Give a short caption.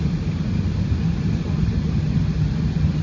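Airbus A380 cabin noise in flight: a steady low rumble with a constant hum from the engines and airflow.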